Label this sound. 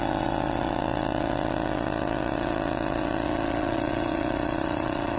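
air compressor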